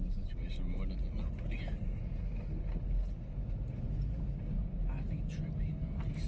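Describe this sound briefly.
Car interior while driving.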